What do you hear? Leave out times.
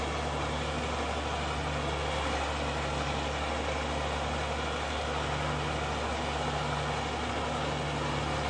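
Steiger articulated four-wheel-drive tractor's diesel engine running steadily.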